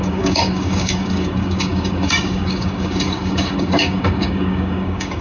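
Kitchen knife cutting a crisp stuffed paratha on a plate: scraping, with the blade knocking against the plate in sharp clicks, the loudest twice, about a second and two seconds in. A steady low hum runs underneath.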